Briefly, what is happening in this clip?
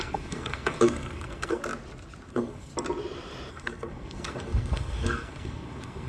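Irregular small clicks, taps and rustles of cables and connectors being handled, tied and plugged in at the back of a wireless microphone receiver resting on a hard tabletop.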